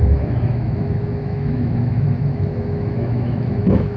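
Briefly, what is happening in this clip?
Domestic cat purring close to the microphone while being petted, a low steady rumble.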